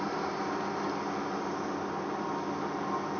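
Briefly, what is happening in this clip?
Heavy diesel logging machinery running.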